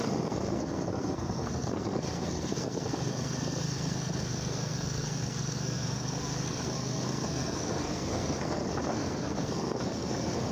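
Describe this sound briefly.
Wind rushing over the microphone of a moving motorbike.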